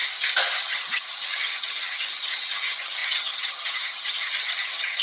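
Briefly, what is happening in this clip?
Steady rain: an even hiss with faint scattered patter.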